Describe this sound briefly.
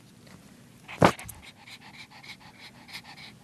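Pug puppy panting quickly in bouts, right at the microphone.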